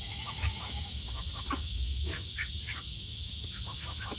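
A mixed flock of domestic ducks and turkeys feeding on scattered grain: a scatter of short, soft calls and pecking clicks, irregular, over a low rumble.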